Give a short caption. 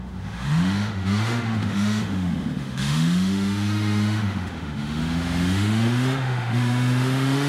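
Off-road 4x4's engine revved hard and held at high revs while wheels churn through deep mud. The revs dip and climb again several times as it fights for grip.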